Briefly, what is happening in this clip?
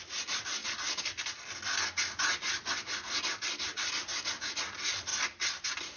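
Sandpaper worked by hand inside the steel upper control-arm bushing bore of a Ford 8.8 rear axle housing, cleaning it out after the old bushing was cut out. It goes in quick, even back-and-forth scraping strokes.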